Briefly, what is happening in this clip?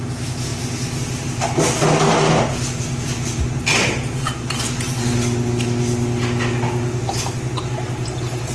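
Glassware and ice clinking and knocking on a countertop, over a steady low hum.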